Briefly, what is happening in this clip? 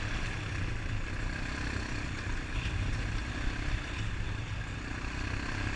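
Single-cylinder Honda ATV engine running steadily under way, with wind noise over the microphone.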